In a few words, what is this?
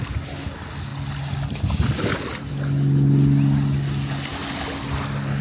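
waves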